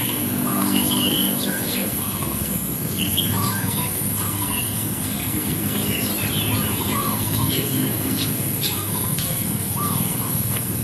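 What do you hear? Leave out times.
Birds chirping and calling again and again over a steady high insect buzz.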